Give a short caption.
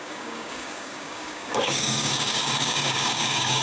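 Philips Jet Clean system running a cleaning cycle with the SensoTouch 3D shaver docked in it.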